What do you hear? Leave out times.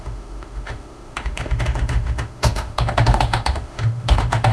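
Typing on a computer keyboard: runs of quick keystrokes separated by short pauses.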